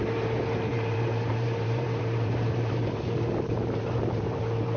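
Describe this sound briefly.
Small boat's outboard motor running steadily at speed, a continuous drone, with wind on the microphone and rushing water.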